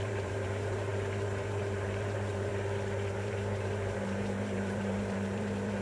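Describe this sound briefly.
Induction hob running at its boost (P) setting: a steady electrical hum from the coil with cooling-fan noise, while a pot of water comes to a rolling boil.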